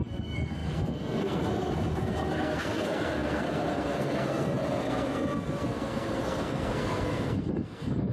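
Diesel locomotives running light engine, with no wagons, passing close by: a loud, steady engine drone whose tone falls slowly as they go past, with wheels running over the rails.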